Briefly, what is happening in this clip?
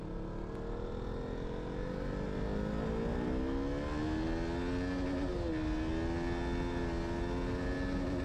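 KTM RC sportbike's single-cylinder engine accelerating hard.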